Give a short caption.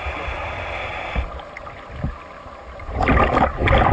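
Scuba diver's regulator underwater.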